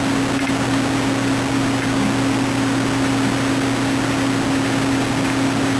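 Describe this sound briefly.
A steady low electrical hum over an even hiss, with a few faint ticks.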